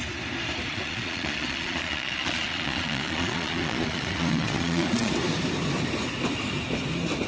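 EU07 electric locomotive running light during shunting, its wheels rumbling and clacking over the rail joints. It grows louder as it passes close, loudest about four to five seconds in.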